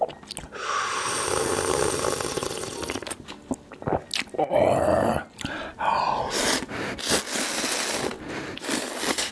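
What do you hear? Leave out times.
Slurping and wet chewing of instant ramen noodles close to the microphone: irregular short slurps and mouth noises.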